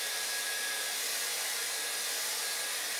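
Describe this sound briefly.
Handheld hair dryer blowing steadily over wet watercolour paper to dry the paint: an even rush of air with a faint thin whine.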